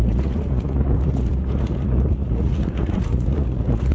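Mountain bike riding fast along dirt singletrack: wind buffeting the microphone and the tyres rumbling over the trail, with frequent small clicks and rattles from the bike.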